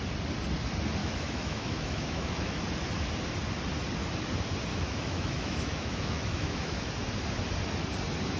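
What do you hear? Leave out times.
Steady, unbroken rush of a waterfall, a dense even wash of falling water with no changes.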